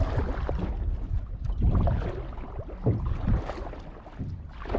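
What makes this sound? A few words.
canoe paddle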